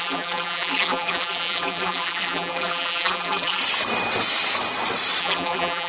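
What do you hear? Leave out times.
An automatic toothpaste tube packaging machine running.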